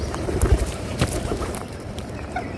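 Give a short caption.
Rose-ringed parakeets feeding on scattered rice, with many light pecking clicks and bird calls.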